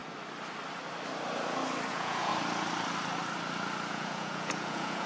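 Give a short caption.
A road vehicle passing by.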